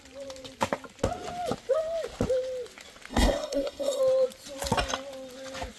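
A series of sharp chopping strikes, about half a dozen at uneven intervals, the loudest a little past the middle. A wavering pitched sound carries on between the strikes.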